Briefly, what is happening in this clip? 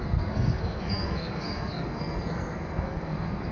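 Outdoor ambience: small birds chirping.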